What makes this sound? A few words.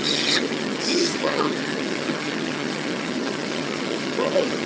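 whispering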